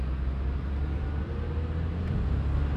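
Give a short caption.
Car driving slowly in town traffic: a steady low engine and road rumble, with the hiss of other traffic swelling now and then.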